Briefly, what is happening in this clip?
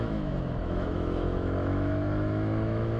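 Benelli 150S single-cylinder four-stroke engine accelerating hard through the gears. Its pitch climbs in each gear and drops at each of several upshifts, over steady wind and road noise.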